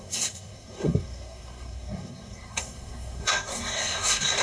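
A few light clicks and knocks, then from about three and a half seconds in a metal spoon scraping and clinking against a steel saucepan as coffee is spooned in.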